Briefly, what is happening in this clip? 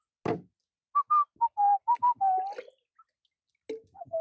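A person whistling a tune in short, clear single notes, in two phrases with a pause between them.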